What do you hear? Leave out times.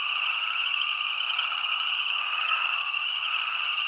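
Night chorus of spadefoot toads and boreal chorus frogs calling together: a steady, high-pitched trilling chorus.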